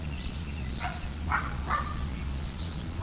Soundscapes > Nature
Spring morning yard plane clipping weeds MKH416 x 2 4 24 2025 mix 2
A comforting soundscape of a small town in Illinois during spring when the birds are very busy establishing territories. This soundscape also features the slow, easy droning of several private airplanes flying lazy ovals in the blue warm sky. My neighbor also can be heard trimming hedges and cutting old, dry flower stalks. Enjoy, and I hope this recording takes you to a peaceful place of your home. Recorded on a Friday afternoon, April 25, 2025. Equipment: Recorder: Marantz PMD 661 Microphones: Two Sennheiser MKH 416 microphones arranged in ORTF configuration on a stand two feet above the ground.